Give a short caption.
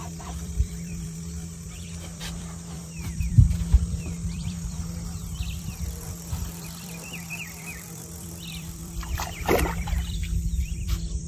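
Riverside evening ambience: scattered short bird chirps over a steady high insect buzz and a low steady hum.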